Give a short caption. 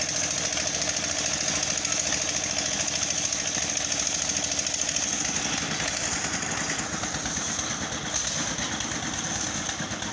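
Stationary engine of a concrete mixer rig running steadily with a fast, even beat, driving the turning mixer drum.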